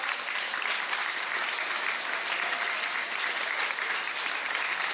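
A crowd applauding steadily, many people clapping at once.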